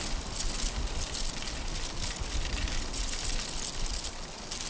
Lithuania, Utena, dried leaves
dried leaves in a strong wind